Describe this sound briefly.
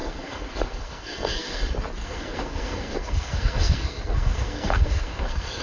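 Footsteps of a hiker walking on a dirt forest trail, with irregular low thuds from the steps and light scuffs.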